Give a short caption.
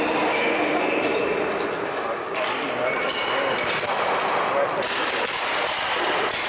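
Ball hockey play in a large indoor arena: sharp clacks of sticks hitting the ball and the floor, scattered all through, under players' shouts.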